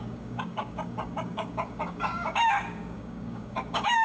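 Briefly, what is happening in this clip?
A chicken clucking in a quick run of short clucks.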